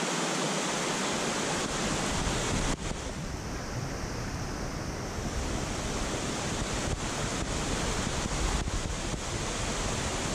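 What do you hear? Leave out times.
Steady rush of flowing stream water.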